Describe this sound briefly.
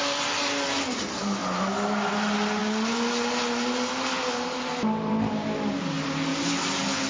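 The Mercedes W123's 3.0-litre OM606 straight-six turbodiesel is driven hard while drifting, its revs dropping and climbing again and again, with tyre squeal. The sound changes abruptly several times.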